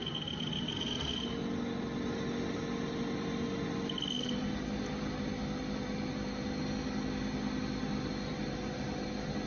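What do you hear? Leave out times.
Haas VF-0E CNC mill spindle and its 20-horsepower vector-drive motor running at around 3,000–4,000 rpm, a steady hum whose pitch steps a few times as the speed is changed. This is the RPM range where it doesn't sound so good: the spindle hunts and the RPM bounces, which the owner puts down to a very loose spindle encoder belt.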